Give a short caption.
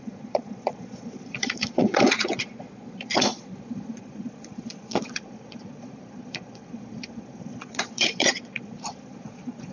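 Sharp clicks and small metallic clinks of pliers handling a brushless drone motor and its screws against the arm's mount, irregular and sometimes two or three in quick succession.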